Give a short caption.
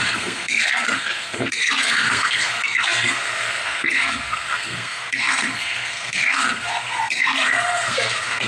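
Hard-boiled eggs, onion and tomato frying in a metal pan with a steady sizzle, while a utensil stirs and scrapes them against the pan in irregular strokes.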